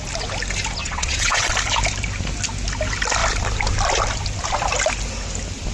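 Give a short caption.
Shallow water splashing and sloshing in short, irregular splashes as hands grab fish inside a bamboo polo trap and handle carp in a water-filled pot.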